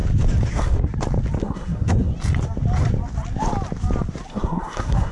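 Brisk footsteps crunching over dry, stony ground and scrub, about two to three steps a second, as someone hurries across a hillside.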